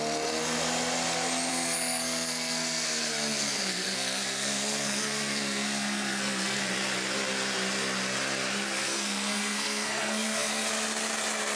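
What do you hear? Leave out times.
Diesel pickup truck engine held at high revs under heavy load while pulling a weight-transfer sled.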